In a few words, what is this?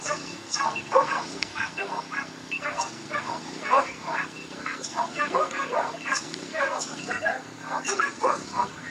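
dog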